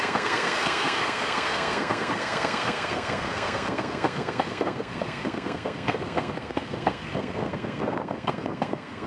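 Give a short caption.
Taiwan Railways Chu-Kuang express coaches rolling past, a loud, steady rumble of wheels on rail.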